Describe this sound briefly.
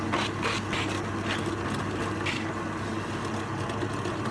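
Bench drill press running steadily while drilling and countersinking screw holes in a melamine-faced chipboard board.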